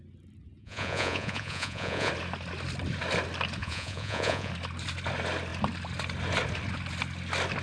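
Muddy water splashing and sloshing as hands work through a shallow pool, with repeated splashes about once a second, over a steady low hum. It starts suddenly about half a second in, after a faint stretch with a few short chirps.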